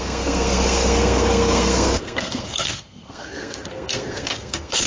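A forklift engine runs steadily for about two seconds, then stops abruptly. Scattered metallic clicks and knocks of hand tools working on the underside of the car follow.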